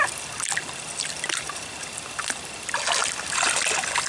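Small waves lapping and splashing against shoreline rocks: scattered sharp little splashes about once a second, coming thicker near the end.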